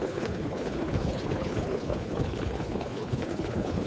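Steady low rumbling background noise with faint scattered ticks, no clear pitched source.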